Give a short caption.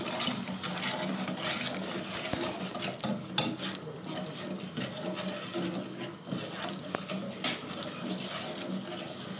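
A whisk stirring melting chocolate with milk and oil in a saucepan, its wires clicking and scraping irregularly against the pan.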